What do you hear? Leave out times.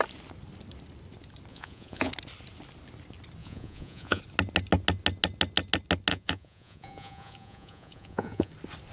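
Campfire cooking at a cast-iron Dutch oven.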